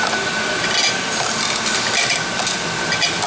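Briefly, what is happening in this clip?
Royal Master TG-12x4 centerless grinder running, thrufeed grinding carbide rods between a diamond grinding wheel and the regulating wheel under flood coolant: a steady wash of machine, grinding and coolant noise.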